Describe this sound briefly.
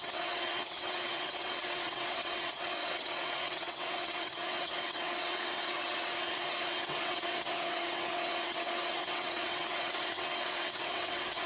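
Electric hand mixer running at a steady pitch, its beaters whipping cream in a glass bowl while sweetened condensed milk is worked in.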